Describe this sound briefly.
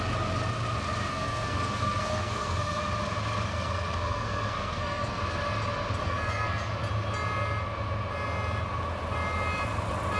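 Union Pacific freight train passing: freight cars rumbling and clattering over the rails.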